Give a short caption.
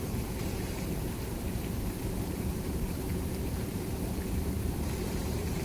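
Fountain water splashing and trickling steadily into a pond, with a faint steady hum underneath.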